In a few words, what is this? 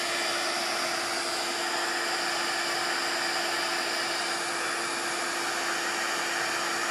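heat gun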